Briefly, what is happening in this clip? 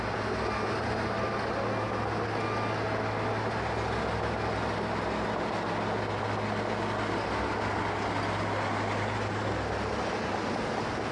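Diesel engines of heavy construction machinery running steadily, with a low hum.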